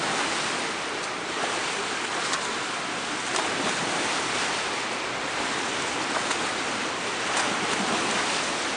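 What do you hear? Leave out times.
Steady rushing noise of pool water and splashing, swelling now and then as a swimmer dives backward into the water and surfaces.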